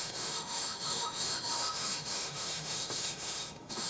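Wire grill brush scrubbing a cast iron grill grate in quick, even back-and-forth strokes, about four to five a second.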